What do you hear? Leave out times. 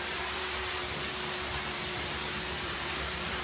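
DOFF superheated-steam cleaning lance spraying a soot-covered wall: a loud, continuous hiss, with a steady low machine hum underneath.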